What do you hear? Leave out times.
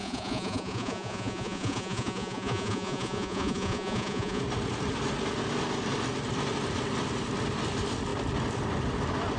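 Drum concrete mixer running steadily with a constant machine hum, joined by other yard machinery.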